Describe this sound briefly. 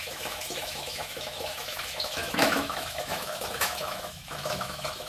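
Water running steadily from a kitchen tap into a sink while dishes are rinsed under it.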